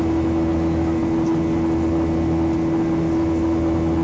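Boeing 737-800's CFM56-7B turbofan engines heard from inside the passenger cabin during the climb after takeoff: a loud, steady drone with a strong constant hum over a rushing noise.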